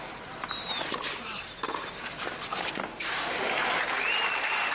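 Tennis ball struck with a racket several times in a rally on a clay court, a sharp hit every second or so. From about three seconds in, crowd applause and cheering take over as the point ends.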